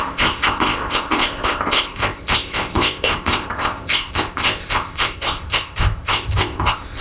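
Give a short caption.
Hand arbor press forcing a keyway broach down through a fly crank, cutting the keyway slot.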